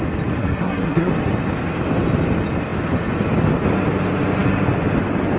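Strong wind buffeting the microphone of an outside-mounted camera, over the truck's 7.3 Powerstroke diesel engine running as it crawls the trail in low gear.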